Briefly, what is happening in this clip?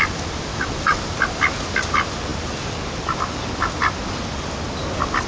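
White domestic duck giving short, soft quacks, many of them in quick runs of two or three.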